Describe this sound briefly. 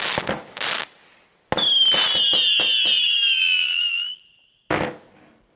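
Lesli Boa Constrictor 66-shot firework cake firing: a string of sharp shots and bursts.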